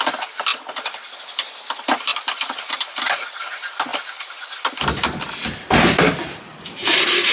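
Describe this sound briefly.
Scotch-Brite pad rubbing over the oiled surface of a teak sideboard, wiping off excess Osmo finish: a steady scratchy hiss dotted with small clicks.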